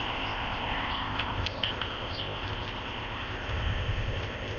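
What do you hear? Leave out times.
Outdoor background noise: a steady hiss over a low rumble that swells and fades.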